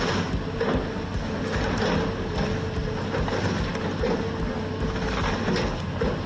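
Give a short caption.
John Deere excavator running steadily while its bucket crunches through the wreckage of a demolished house, with irregular cracks and crashes of breaking wood and debris.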